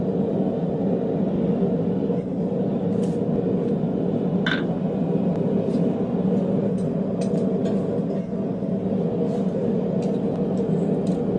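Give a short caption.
A forge running with a steady low rushing noise. A few light metallic clinks of tools on steel sit on top of it.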